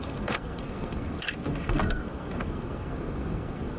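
Keys jangling and clicking as a key is worked in the lock of a metal door, with a few sharp clicks in the first two seconds.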